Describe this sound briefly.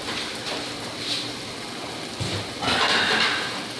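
Scattered knocks and handling noises from someone moving about a kitchen.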